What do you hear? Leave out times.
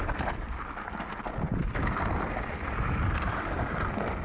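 Wind buffeting the microphone over the clatter of a Cube Stereo Hybrid 160 e-mountain bike ridden on a rough trail, with frequent knocks and rattles from the bike and tyres.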